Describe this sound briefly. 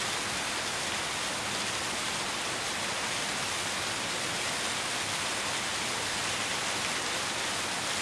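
A small rocky woodland stream rushing and splashing over stones in little cascades, a steady even rush of water.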